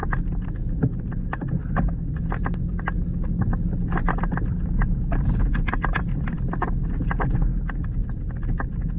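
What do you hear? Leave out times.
A Jeep driving slowly off-road over a snowy, rocky track: a steady low engine rumble with frequent irregular clicks and knocks from the tyres and running gear on the rough ground.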